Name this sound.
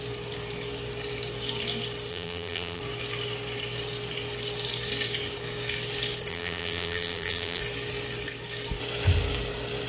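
frying onions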